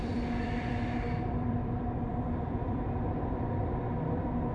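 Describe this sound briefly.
Vintage electric train running through an underground tunnel, heard from the driver's cab: a steady rumble of wheels on rail with a humming tone, broken by a few sharp clicks.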